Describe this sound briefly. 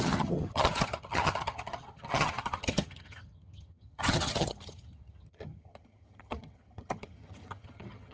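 Objects crushed one after another under a car tyre: a series of sudden cracks, crunches and bursts, among them water balloons popping.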